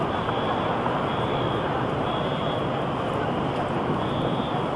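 Busy city street ambience: a steady wash of traffic and crowd noise, with a faint high beep repeating about once a second.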